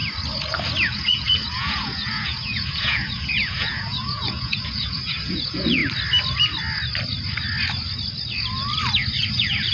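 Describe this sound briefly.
Several birds chirping and calling in short rising and falling notes over a steady high insect buzz, with a few scattered short clicks.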